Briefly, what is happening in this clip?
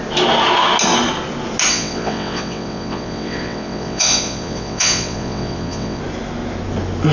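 Hard objects being handled and set down: a few separate sharp clacks.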